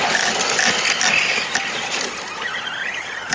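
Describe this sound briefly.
Arrma Senton 3S BLX radio-controlled short course truck driving over rough, wet dirt: its brushless motor whines, rising and falling in pitch again and again as the throttle is worked, with scattered clicks and knocks from the truck over the rough ground.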